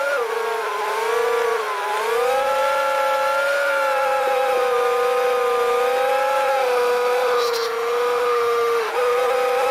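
Semi truck pulling away slowly: a steady pitched whine that dips and climbs again several times as the engine speed changes.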